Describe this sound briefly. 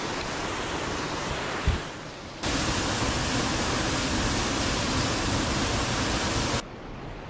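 Mountain stream and waterfall water rushing in a steady noise.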